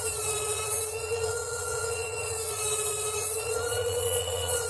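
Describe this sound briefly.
Air pencil die grinder running at high speed with a steady high whine, reaching full speed just as it starts.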